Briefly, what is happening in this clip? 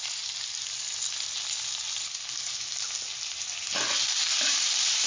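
Chopped cabbage, tomato, green chillies and curry leaves sizzling in hot oil in a metal kadai.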